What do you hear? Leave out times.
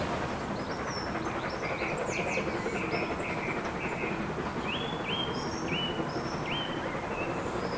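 Small birds chirping in many short, repeated notes for most of the stretch, over a steady rushing background noise.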